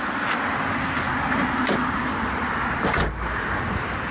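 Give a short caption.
Outdoor lot ambience with a steady rush of noise.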